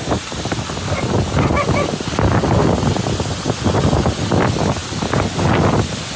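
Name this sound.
wind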